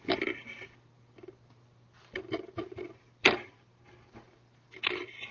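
A few scattered sharp clicks and knocks, the loudest about three seconds in and a quick cluster near the end, over a faint steady low hum.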